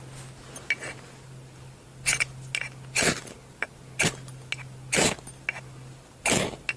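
A string of short, sharp scrapes, snaps and clicks, about a dozen in a few seconds, from hands working dry tinder and kindling to start a campfire.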